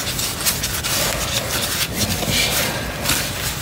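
Microfiber towel rubbing over a small forged carbon fiber trim piece, wiping off sprayed-on paint prep cleaner: soft, irregular rubbing strokes.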